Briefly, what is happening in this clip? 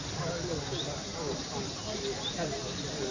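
Live-steam Gauge 3 model locomotive hissing steadily as it runs, with faint voices of people talking in the background.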